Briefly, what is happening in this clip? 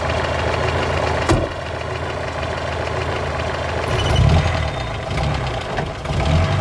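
Car engine idling steadily.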